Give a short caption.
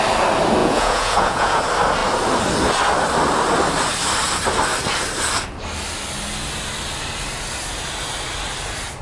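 High-pressure washer jet spraying water onto a motorcycle, a steady loud hiss of spray splashing off the bike as it is rinsed after a diesel wash.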